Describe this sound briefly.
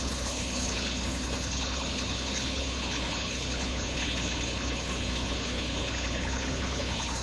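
Tata Hitachi EX110 crawler excavator's diesel engine running steadily at low revs while the machine sits stuck in deep mud.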